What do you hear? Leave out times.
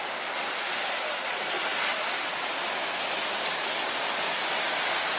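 Ocean surf breaking and washing up a sandy beach: a steady rushing that swells and eases slightly.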